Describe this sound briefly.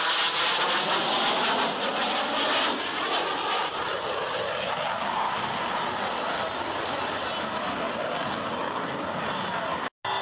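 Saab JAS 39 Gripen jet fighter flying a display pass.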